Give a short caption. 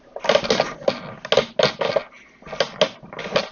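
Handling noise from a camera being picked up and repositioned.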